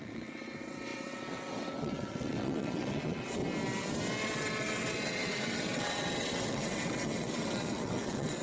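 Radio-controlled model aeroplane's motor and propeller, growing louder as the plane comes in low to land and rolls past, its pitch sliding around the loudest point before easing off a little near the end.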